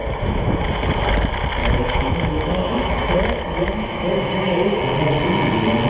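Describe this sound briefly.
Wind rushing over the microphone of a camera mounted on a Brompton folding bicycle riding at speed on the track, with a steady low rumble of tyres on asphalt.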